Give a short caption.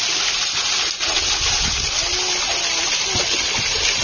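Steady rushing hiss of running water.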